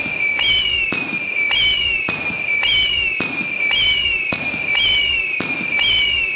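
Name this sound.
fireworks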